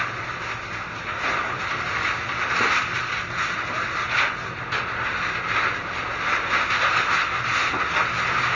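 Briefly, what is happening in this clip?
Steady noise of typhoon wind and rain against a corrugated metal roof, with loose, torn-up roof sheets rattling and clattering throughout.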